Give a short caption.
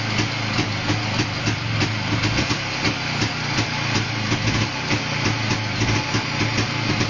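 Izh Planeta-2 motorcycle's single-cylinder two-stroke engine running steadily just after a cold start at about −10 °C, with an even, rapid exhaust beat.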